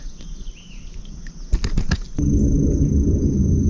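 Outdoor insects, likely crickets, trilling steadily in one high tone. A couple of sharp clicks come just under two seconds in, then a steady low rumble cuts in abruptly about halfway through.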